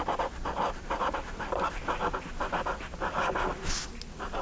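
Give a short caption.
Felt-tip marker writing on paper.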